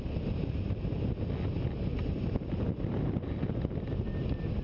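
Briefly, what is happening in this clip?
Steady rush of airflow over the microphone of a rigid-wing hang glider in flight: a heavy, even low rumble with a few faint crackles.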